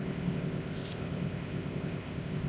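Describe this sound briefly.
A steady low mechanical hum.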